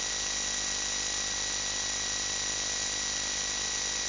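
Steady static hiss with a faint electrical buzz and hum underneath and a few fixed thin whines, unchanging throughout: background line noise with no program sound.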